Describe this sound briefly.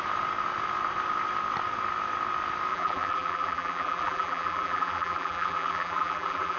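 Genuine Buddy 125 scooter's single-cylinder four-stroke engine running at a steady cruising speed.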